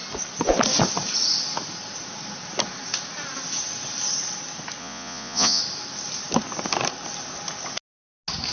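Insects buzzing high and steady, over scattered sharp clicks and crackles, the loudest a cluster about half a second in. The sound cuts out completely for a moment near the end.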